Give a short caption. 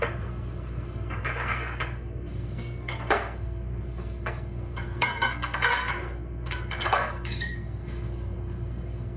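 Aluminum raft-frame pipes clinking and clanking as they are handled and fitted into their tee joints: irregular clusters of metallic knocks, each with a short ring.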